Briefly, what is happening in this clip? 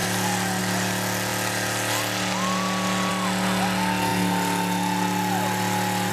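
Hot rod's engine held at high, steady revs through a long burnout.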